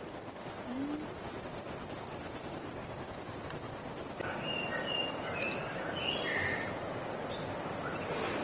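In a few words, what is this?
insect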